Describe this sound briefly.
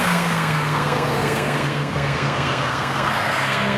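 Several cars driving past at speed on a racetrack, one after another and overlapping, their engine notes climbing and dropping in pitch as they accelerate and pass, over the rush of tyres and wind.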